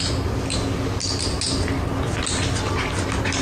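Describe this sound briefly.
Casino chips clicking against each other as stacks are set down and arranged in the betting spots of a felt blackjack table.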